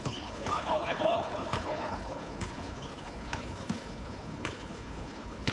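A football being kicked and bouncing on a hard court surface, giving sharp irregular knocks, with players shouting about a second in.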